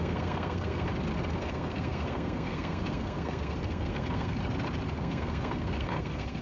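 Steady engine and road noise heard inside a moving car: a constant low drone with tyre rumble.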